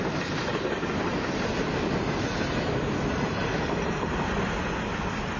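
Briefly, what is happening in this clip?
Covered hopper cars of a freight grain train rolling past at speed.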